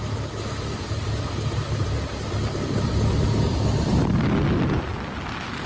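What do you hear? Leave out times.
De Havilland Tiger Moth's four-cylinder Gipsy Major engine running steadily in flight, heard from the open cockpit with wind rushing over the microphone.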